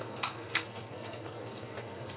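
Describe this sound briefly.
Hands kneading warm, cooked rice-flour dough in a steel bowl, with wrist bangles clinking against each other and knocking on the bowl's rim now and then: a handful of short, sharp clicks.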